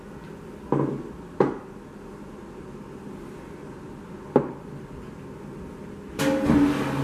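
Three sharp knocks, then near the end a metal chair dragged across the floor: a grating scrape of about a second with a squealing ring in it.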